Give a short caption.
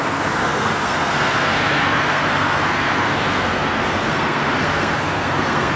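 Steady rushing rail and traffic noise.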